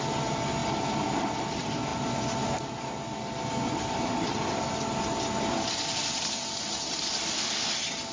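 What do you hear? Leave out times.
Concrete mixer with pump running.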